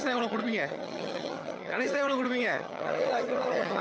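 Goats bleating: a few long, wavering calls, one near the start and another about two seconds in, over people's chatter.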